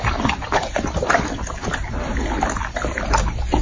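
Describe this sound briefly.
Golden retrievers chewing and licking fresh pineapple flesh: a quiet, irregular run of small crunching and lapping clicks.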